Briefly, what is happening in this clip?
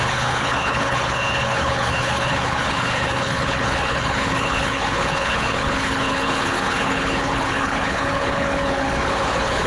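The 2015 Hyundai HR70C-9 single-drum roller's 84 hp Perkins diesel engine runs steadily as the machine drives around.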